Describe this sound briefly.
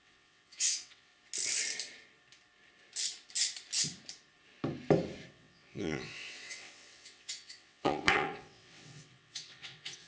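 Socket ratchet undoing the 8 mm through-bolts of a starter motor end cap.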